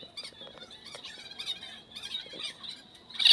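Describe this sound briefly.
Shrill squeals.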